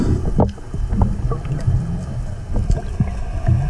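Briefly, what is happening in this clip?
Scuba diver breathing underwater through a regulator.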